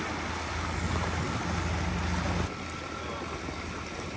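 Outboard motor of an inflatable boat running steadily, a low hum under the rush of wind and water. A little past halfway the sound drops suddenly to a quieter wash of wind and water with the motor fainter.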